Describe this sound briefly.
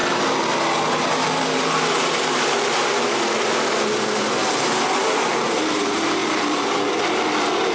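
A pack of dirt-track stock cars racing, several engines running together at a steady, loud level with overlapping engine notes.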